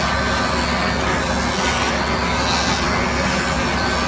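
Electric animal clippers running with a steady hum while shearing an angora rabbit's wool.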